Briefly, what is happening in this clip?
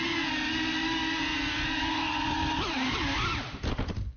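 FPV quadcopter's brushless motors and propellers whining, the pitch rising and falling with the throttle.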